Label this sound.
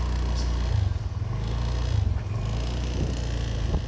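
motorcycle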